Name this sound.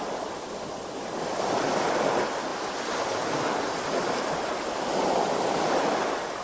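sea waves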